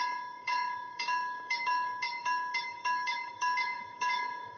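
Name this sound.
level crossing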